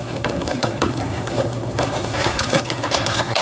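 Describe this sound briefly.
Plastic push clips being pried out with a trim tool and a plastic lower radiator plate being worked loose by hand.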